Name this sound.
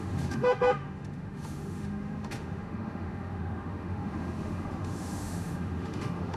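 car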